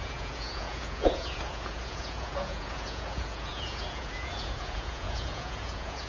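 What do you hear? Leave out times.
Steady rain with birds chirping and calling throughout.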